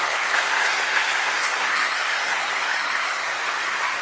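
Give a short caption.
Large audience of lawmakers applauding steadily after a line of a speech, the applause slowly dying down.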